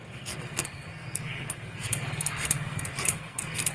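Young green jackfruit being sliced on a boti's fixed upright blade: a quick run of crisp cutting clicks, several a second, over a faint low hum.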